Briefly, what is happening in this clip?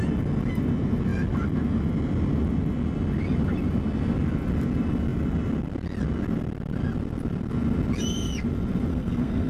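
Steady cabin noise of an Airbus A321-211 heard from a seat over the wing, its CFM56-5B turbofan engines running at climb power with a deep, even rumble.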